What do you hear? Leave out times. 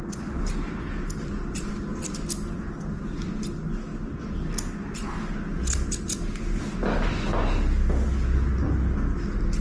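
Grooming scissors snipping the hair around a dog's paw pads, in quick runs of small sharp clicks.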